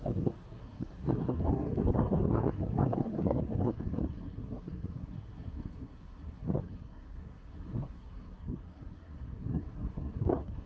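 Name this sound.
wind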